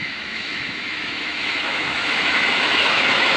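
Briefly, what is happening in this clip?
An SNCB double-deck passenger train approaching and passing at speed.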